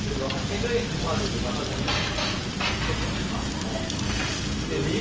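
Soy-marinated pork ribs sizzling on a tabletop charcoal grill, a steady hiss, with a few short metal clicks and scrapes of tongs and scissors handling the meat about two to three seconds in.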